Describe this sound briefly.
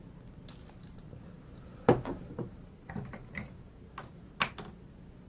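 Light clicks and taps of small miniature kitchenware being handled and set down: a few scattered knocks.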